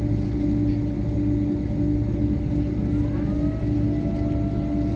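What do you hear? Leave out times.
Steady cabin drone inside a Boeing 767-300ER on the ground, a low rumble with a constant hum.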